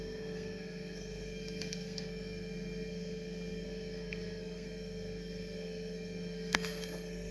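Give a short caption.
Model electric locomotive (Roco HO-scale BR185) running with its freight train.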